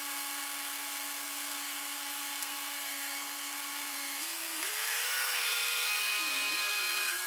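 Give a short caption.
Truck-mounted crane running under load.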